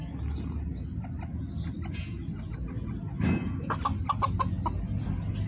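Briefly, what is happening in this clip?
Chickens clucking.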